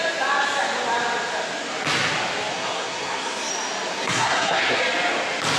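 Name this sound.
basketball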